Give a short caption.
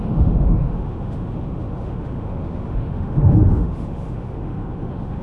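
2003 Mercedes C200 Kompressor's supercharged 2.0-litre inline-four (M271) on the move, its note swelling several times under acceleration and easing off again, over a steady road rumble.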